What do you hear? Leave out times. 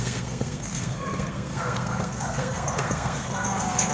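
Several dogs playing together on grass and bare dirt: scattered paw steps and short scuffling sounds over a steady low hum.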